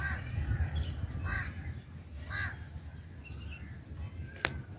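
Harsh bird calls, three in a row about a second apart, over a steady low rumble, with a sharp click near the end.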